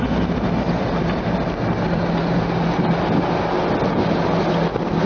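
Steady in-cabin car noise while creeping in slow traffic: engine and road rumble with a low hum.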